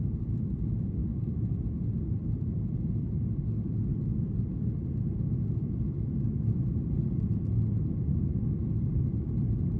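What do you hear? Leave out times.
Boeing 737-800's CFM56-7B jet engines at takeoff thrust, heard inside the cabin: a loud, steady low rumble mixed with rushing air as the airliner lifts off and climbs.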